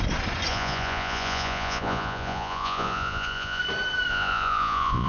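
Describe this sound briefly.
An emergency siren sounds one wail.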